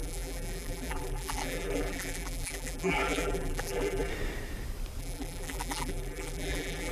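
A few faint, sharp clicks and ticks, the loudest about two and a half seconds in, as a knife blade works at a northern pike's mouth and gills, with a sniff or breath now and then.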